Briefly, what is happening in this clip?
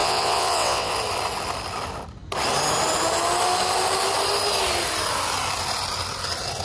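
Worx WG305 14-inch 8-amp corded electric chainsaw cutting a log in two runs.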